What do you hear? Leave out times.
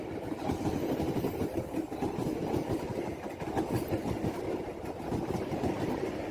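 A passenger train of stainless-steel coaches approaches and passes close by at speed. It grows steadily louder into a dense rumble with wheels clattering over the rail joints.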